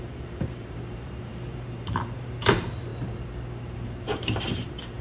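A few light clicks and taps from hands handling the wire and solder while a wire splice is being soldered, the sharpest about two and a half seconds in, over a steady low hum.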